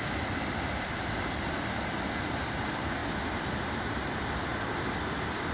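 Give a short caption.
Waterfall and river rapids running over rock: a steady, even rush of water.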